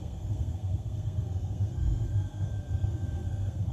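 A faint low hum with a thin steady whine in the middle that lasts about two seconds. This is typical of a Volkswagen Climatronic's flap servo motors driving the air flaps to their end stops during a flap adaptation.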